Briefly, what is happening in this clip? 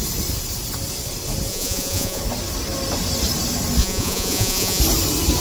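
An electric train passing close by, its wheels clacking over rail joints, with a pitched motor hum that shifts in pitch and a few brief high squeals from the wheels.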